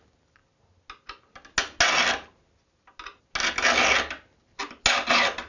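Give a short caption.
Triangular saw file rasping across the steel teeth of a saw plate in short strokes, mostly in pairs with pauses between, each pair filing one notch into a tooth.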